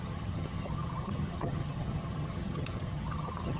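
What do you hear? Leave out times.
Steady background hum under a thin, steady high whine.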